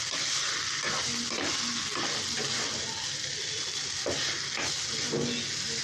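Instant noodles with scrambled egg and peas frying in a pan with a steady sizzle, as a wooden spatula stirs them, knocking and scraping against the pan in irregular clicks about once a second.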